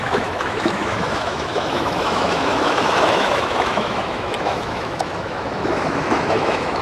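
Small sea waves washing against the rocks of a breakwater, a steady wash that swells a little about three seconds in.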